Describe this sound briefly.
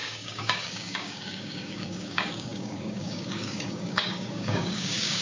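Boneless chicken pieces sizzling in a hot grill pan as they are turned and spread out, with scattered light clicks against the pan.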